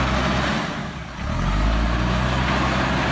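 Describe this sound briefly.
JCB 3DX Super backhoe loader's diesel engine running steadily as the front loader bucket pushes soil, broken by three brief dips in level.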